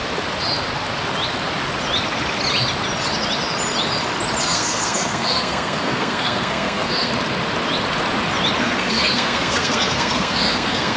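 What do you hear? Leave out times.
Small rocky mountain stream running, a steady rush of water, with birds calling again and again over it in short high chirps and quick trills.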